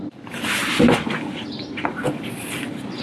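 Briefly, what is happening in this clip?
Small birds chirping over and over in short, high notes.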